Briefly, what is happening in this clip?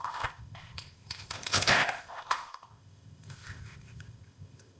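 Hook-and-loop fastener ripping apart as a plastic toy knife splits a toy cucumber on a plastic cutting board.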